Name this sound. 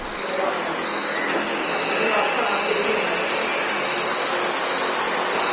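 insects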